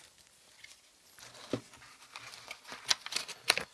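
Handling sounds: a hard plastic handheld thermal camera set down on a desk with one knock, then light clicks and paper rustles as a card is lifted out of its fabric case.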